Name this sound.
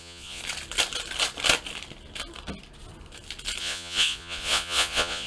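card pack wrapper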